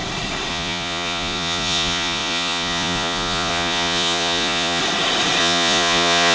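BR Standard Class 9F steam locomotive 92134 approaching slowly with its coaches, a steady running noise without clear exhaust beats that grows steadily louder as it nears.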